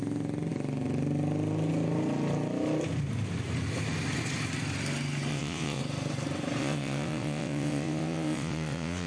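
Motorcycle engine running close by. Its pitch rises over the first three seconds, falls back sharply, then holds steady.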